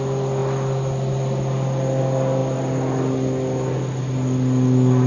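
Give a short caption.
Freight train passing, with a steady diesel locomotive engine drone that grows louder throughout.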